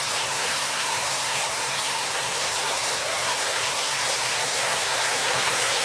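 Steady rush and splash of water circulating in a koi tank, over a low, steady hum.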